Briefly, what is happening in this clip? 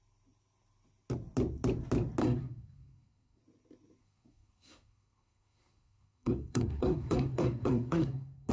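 Cobbler's hammer driving nails into a new leather shoe sole.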